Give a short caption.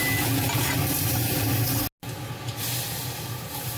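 Dashi simmering in a pan on the stove under a steady low hum, with a few light clicks of utensils.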